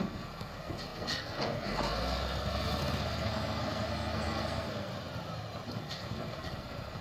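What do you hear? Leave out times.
Heavy diesel engine running.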